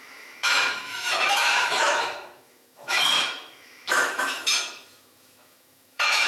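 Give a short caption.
A run of sudden clattering knocks, each ringing on briefly, coming in several bursts with short quiet gaps between them.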